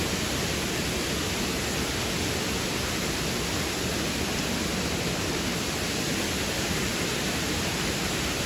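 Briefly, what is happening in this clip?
Steady rush of a large waterfall pouring down a broad rock face into the river pool below.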